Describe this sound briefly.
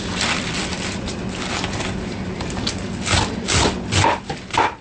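Waterleaf leaves rustling softly as hands gather and press them into a bunch on a plastic cutting board.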